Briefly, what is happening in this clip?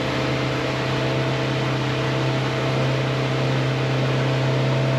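Suzuki 150 four-stroke outboard running steadily under throttle at around 3,600 to 4,000 RPM as the boat climbs onto plane: a loud, even engine drone with a low hum and a steady hiss of hull and water noise under it.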